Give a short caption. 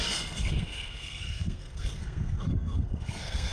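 A distant RC monster truck driving fast across grass, heard through wind buffeting the microphone.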